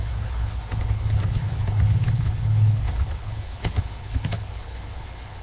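A few scattered computer keyboard and mouse clicks over a steady low hum.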